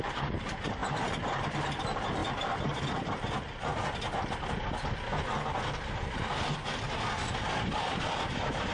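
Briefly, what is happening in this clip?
A vehicle engine running steadily, a low rumble under continuous rough noise.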